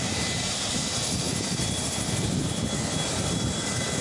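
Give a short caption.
Boeing 737-200's Pratt & Whitney JT8D turbofan engines running at low taxi power at close range: a loud, steady rumble with a steady high-pitched whine over it.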